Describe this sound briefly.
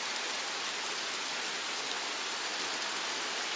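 Heavy tropical downpour: a steady, even hiss of dense rain that does not let up.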